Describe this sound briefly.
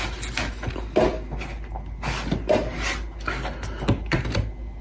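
Close-up eating and handling sounds: chewing pizza and handling the slice and its cardboard box.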